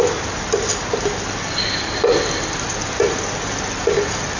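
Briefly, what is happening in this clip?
Wooden spatula scraping and knocking against a metal bowl as soaked chana dal is pushed into a pot of frying chicken masala: a series of irregular knocks.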